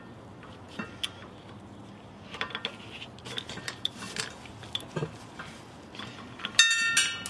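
Pistons of a disassembled truck A/C compressor clinking and rattling against each other as the assembly is handled, with short ringing metallic clinks scattered through and a louder cluster of them near the end.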